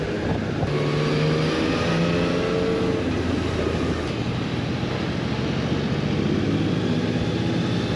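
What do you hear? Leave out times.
Motorcycle engine heard from the rider's seat while riding in traffic.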